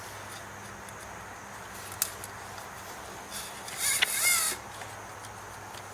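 Steel inner brake cable being handled and fed along a bicycle frame: a light click, then a brief scraping squeak about four seconds in, over a steady low hum.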